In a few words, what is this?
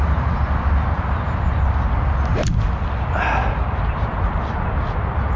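golf club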